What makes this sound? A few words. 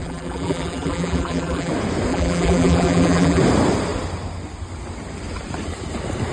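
waves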